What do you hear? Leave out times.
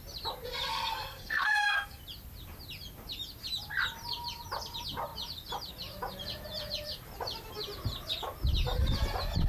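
A brood of bantam chicks peeping continuously and high-pitched, with a hen clucking now and then.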